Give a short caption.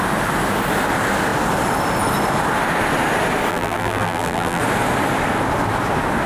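City road traffic heard from a bicycle: a steady wash of passing cars and tyre noise.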